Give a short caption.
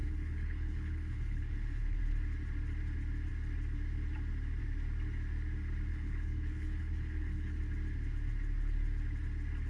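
Mariner outboard motor running steadily, pushing a small cabin cruiser along under way, with a low, even drone.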